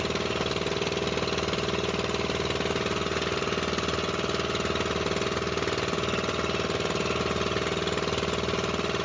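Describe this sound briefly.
Engine of a motorized outrigger fishing boat (bangka) running steadily at an even, unchanging speed.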